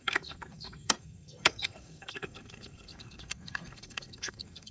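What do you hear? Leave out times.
Metal hand tools clicking and clinking against a Lambretta scooter's clutch assembly as it is worked on by hand. Sharp, irregular clicks and taps.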